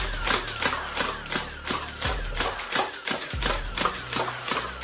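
Toy MG3-style foam-dart machine gun firing on full auto, a sharp clack about three times a second.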